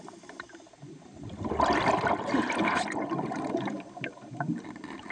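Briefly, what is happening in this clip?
A diver breathing underwater through a scuba regulator.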